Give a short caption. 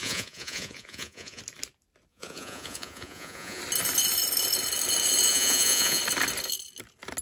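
Dry cat kibble poured into a glass jar.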